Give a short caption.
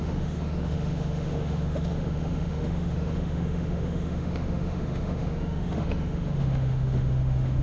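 Jeep Grand Cherokee ZJ running at low speed on a gravel trail, a steady engine and drivetrain rumble heard inside the cab, with a few short voice sounds.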